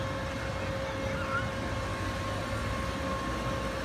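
Amusement ride machinery running steadily: a constant mechanical hum with a fixed whine over a low rumble, as the hang-glider ride swings its riders round.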